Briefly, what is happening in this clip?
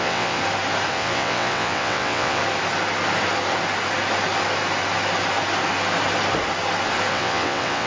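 Henry canister vacuum cleaner running steadily: an unbroken whirr of motor and rushing air with a low hum underneath.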